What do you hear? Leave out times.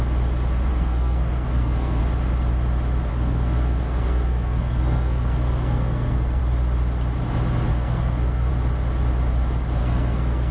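Steady low drone of a loaded inland cargo barge's diesel engine running under way, an even hum with no change in pace.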